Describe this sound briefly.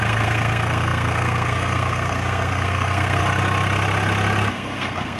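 Swaraj 735 XT tractor's three-cylinder diesel engine running steadily while hauling a loaded trolley.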